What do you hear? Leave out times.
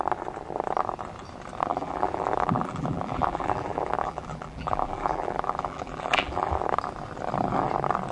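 Abstract experimental film soundtrack: a dense, rapidly fluttering, crackling texture. It comes in suddenly and carries on without a break.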